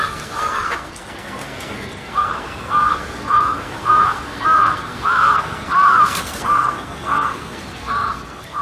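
Crow cawing: two short caws near the start, then after a brief pause a steady run of about a dozen arched caws, nearly two a second.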